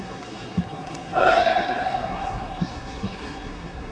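Fencing-hall background hubbub with a few soft, low thuds. About one and a half seconds in, a single steady tone or call is held for about a second, then fades.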